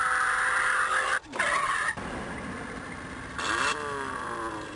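Remote-control car's onboard engine-sound simulator playing a loud high-revving engine sound that drops to a lower idle about two seconds in. Near the end a short rev blip falls away in pitch.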